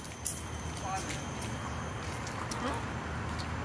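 Steady low outdoor rumble on the phone's microphone, with faint brief voice murmurs now and then.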